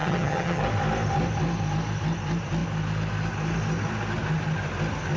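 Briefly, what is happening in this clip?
Engines of classic pickup trucks and an old hot rod idling as they roll slowly past: a steady low engine rumble.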